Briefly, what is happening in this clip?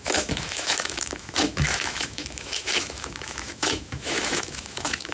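Glossy slime being kneaded, stretched and squeezed by hand, giving sticky crackles and sharp little pops and clicks.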